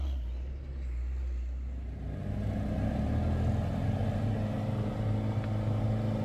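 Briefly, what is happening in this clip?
Diesel truck engines pulling up a steep, rough unpaved climb: a loud, steady deep drone that holds its pitch for long stretches and shifts a few times.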